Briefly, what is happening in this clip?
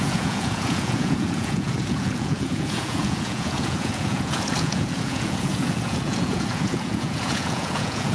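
Wind buffeting the microphone, with choppy sea water washing against the shoreline rocks.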